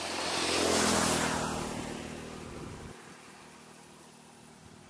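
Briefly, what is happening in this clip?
A motor vehicle's engine passing by.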